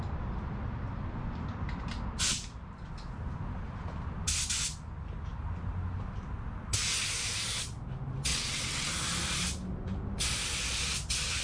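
Air spray gun spraying paint thinned with reducer in short trigger pulls: about seven bursts of hiss, the longer ones about a second each, over a steady low rumble.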